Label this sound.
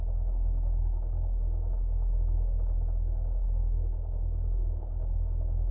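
car engine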